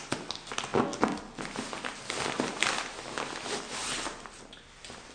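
Backpack fabric rustling and brushing as an item is pushed into the front pocket by hand, with scattered light clicks and scrapes that fade toward the end.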